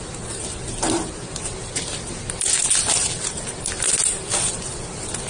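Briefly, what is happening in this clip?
Hands squeezing and kneading blue slime mixed with shaving foam, with a run of sharp crackles and pops.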